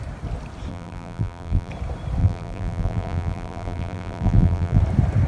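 Wind buffeting a phone microphone: an uneven, gusty low rumble that swells briefly near the end.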